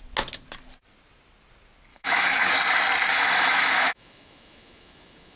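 A single sharp chop of an axe into firewood about half a second in. About two seconds in, a steady hissing noise starts; it lasts about two seconds and cuts off abruptly.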